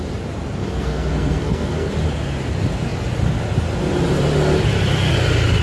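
A car engine running as the car rolls slowly closer, the rumble growing louder over the last few seconds, over general street noise.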